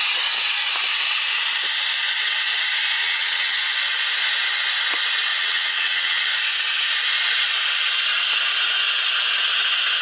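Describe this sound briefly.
Numatic Henry cylinder vacuum cleaner running steadily, its airflow giving a loud, even hiss.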